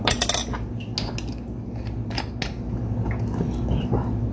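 A short clatter of sharp clicks about a third of half a second in, then a few scattered light ticks: small kitchen utensils being handled and set down, over a low steady hum.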